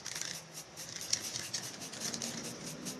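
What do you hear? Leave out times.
Aerosol spray paint can hissing in short puffs as yellow paint is sprayed onto the board.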